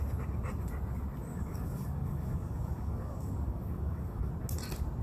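Steady low outdoor rumble, with a faint click or two about four and a half seconds in as a muzzle-loading rifle-musket is loaded by hand.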